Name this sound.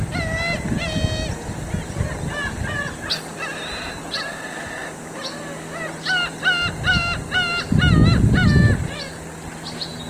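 gull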